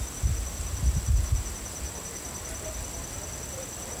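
Insects trilling steadily at a high pitch in two continuous tones. About half a second to one and a half seconds in, a few low, dull bumps sound on the microphone.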